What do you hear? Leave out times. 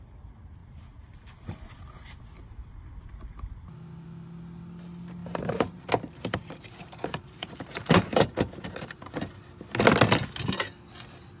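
Hard plastic battery-tray parts and small metal hardware being handled.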